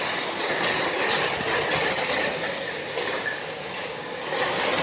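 Heavy rain mixed with hail pelting down, a dense steady clatter.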